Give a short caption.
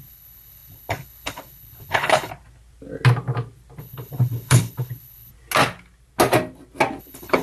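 Scattered sharp metallic clicks and knocks with quiet between them.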